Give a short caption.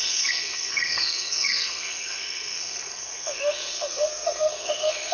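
Forest ambience: a steady high drone of insects with several birds calling in falling whistled sweeps.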